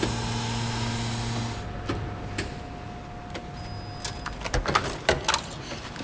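A steady low mechanical hum cuts off suddenly about two seconds in. A faint thin tone follows, then a quick run of sharp mechanical clicks and clacks about five seconds in.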